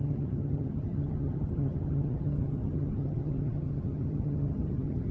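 Loud, steady rumble inside an airliner cabin as the plane rolls along the runway, with engine and rolling noise.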